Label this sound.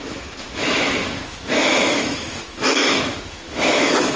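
breathing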